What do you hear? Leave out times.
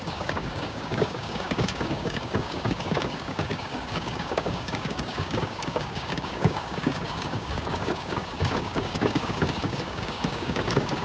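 Hailstones pelting down in a dense, continuous clatter of countless hard impacts, with no let-up.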